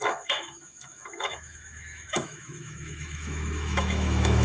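A few light metallic clicks and taps as the camshaft is handled in the Honda Vario 125's cylinder head. About halfway through, a low hum rises underneath and grows louder toward the end.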